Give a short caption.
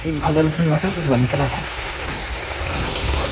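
Sliced onions frying in oil in a steel kadai over a gas burner, a steady sizzle.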